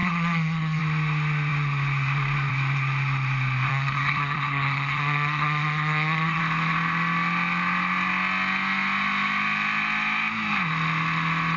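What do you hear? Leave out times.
Formula Vee race car's air-cooled Volkswagen 1200 cc flat-four engine at racing revs, heard from the cockpit.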